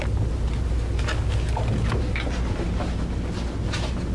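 Steady low room hum with scattered faint clicks and rustles as an instant camera and papers are picked up off a desk and handled.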